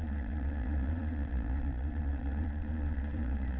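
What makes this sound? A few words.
motorcycle engine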